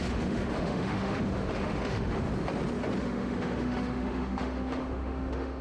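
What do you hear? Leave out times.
Moving passenger train's carriages rattling and clattering over the rails, heard from an open carriage doorway: a loud, rickety, rackety din.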